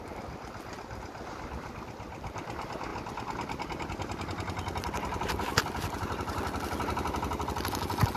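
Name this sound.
boat engine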